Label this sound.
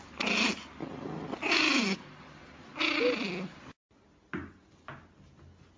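dog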